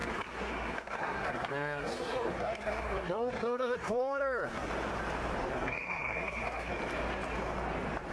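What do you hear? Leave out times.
Ice hockey rink ambience: skates scraping on the ice, stick and puck clicks and spectators talking.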